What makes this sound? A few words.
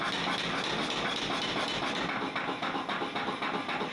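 power hammer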